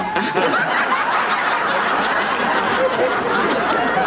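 Laughter and chuckling, dense and continuous.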